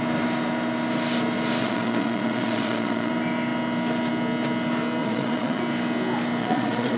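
Steady electrical hum of a Tokyo Monorail train standing at a station, several fixed tones held without change.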